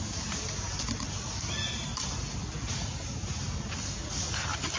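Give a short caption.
Outdoor ambience.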